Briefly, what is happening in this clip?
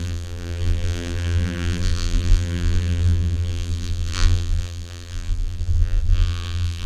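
Wind buffeting an action camera's microphone during a ski descent, a steady low rumble, with the hiss of skis cutting through wet, heavy snow rising and falling over it.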